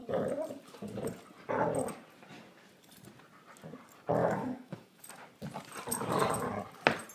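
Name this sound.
dog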